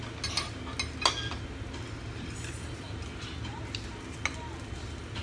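Eating utensils clinking against plates and dishes at a meal: a few sharp, scattered clinks, the loudest about a second in, over a steady low hum.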